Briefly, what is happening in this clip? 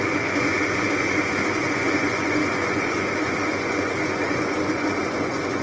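Myford ML7 lathe running with a steady hum from its motor and drive.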